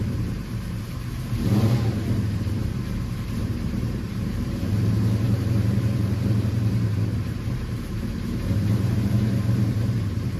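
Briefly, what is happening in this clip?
Big-block Chevy 496 stroker V8 running at idle, swelling louder several times.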